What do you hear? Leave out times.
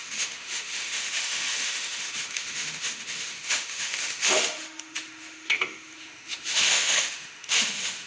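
Thin plastic bag rustling and crinkling as a cauliflower is handled inside it, with a few short sharp knocks and snaps as a kitchen knife cuts florets from the head.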